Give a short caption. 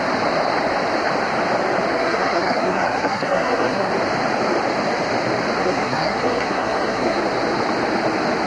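Small rocky mountain stream rushing steadily over stones, with a few brief knocks.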